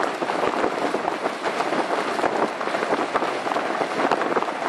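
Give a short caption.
Loud, steady rushing noise with constant crackling on the microphone: wind and rough sea heard from a boat underway.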